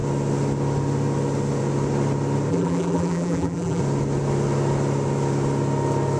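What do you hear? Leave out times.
Tow boat's engine running steadily at speed, a constant low drone with a thin high whine, over the rush of wind and churning water.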